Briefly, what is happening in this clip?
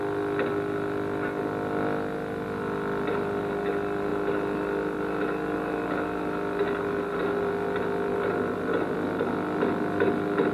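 Steady electrical hum of several tones on the sound track of an old portable videotape recording, with faint scattered clicks over it.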